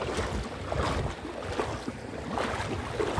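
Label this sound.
wading footsteps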